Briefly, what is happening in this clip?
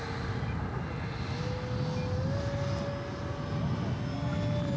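Electric ducted-fan motors of a radio-controlled model jet in flight.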